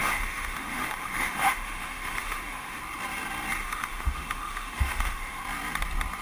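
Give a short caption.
Off-road dirt bike engine heard from an onboard camera, revving up and down continuously as the bike rides a tight wooded trail, with low knocks and buffeting on the microphone.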